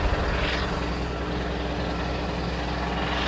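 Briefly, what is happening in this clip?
Drilling rig machinery running: a steady low engine drone with a constant hum, and a few brief higher hissing swells on top.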